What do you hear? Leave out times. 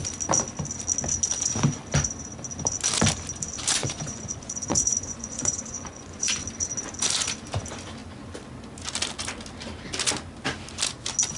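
Russian Blue kitten scrabbling and pouncing on a rug after a wand toy: irregular scratches, taps and clicks of paws and claws, some sharper than others. A faint high steady whine comes and goes behind them.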